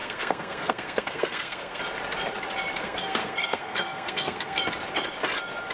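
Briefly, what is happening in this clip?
Narrow-gauge steam locomotive running, its driving wheels, coupling rods and valve gear clanking in quick, irregular clicks and knocks over a steady rolling noise.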